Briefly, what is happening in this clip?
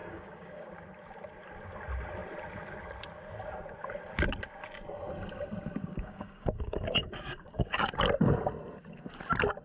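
Muffled underwater ambience through an action camera's waterproof housing, a steady hiss and gurgle.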